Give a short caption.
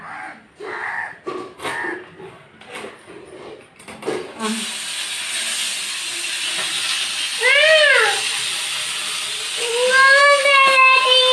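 Scraping and chopping of food against a boti, a curved blade fixed upright on a wooden base: a run of scratchy strokes and knocks.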